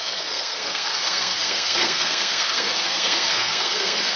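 OO gauge model locomotive running around the track: a steady whirr of its small electric motor and wheels on the rails.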